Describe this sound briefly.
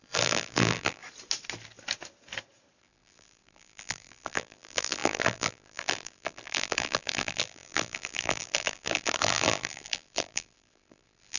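A VHS cassette and its hard plastic clamshell case being handled: clattering clicks, knocks and scraping in several bursts separated by short pauses.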